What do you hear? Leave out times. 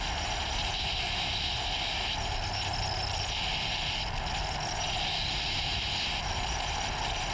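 Ducati GT1000's air-cooled L-twin engine running while the motorcycle is ridden, under a steady, loud rush of wind and road noise.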